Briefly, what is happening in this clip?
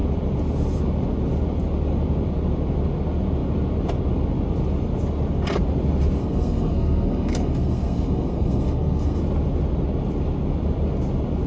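A van's engine running with a steady low hum, heard from inside the cab.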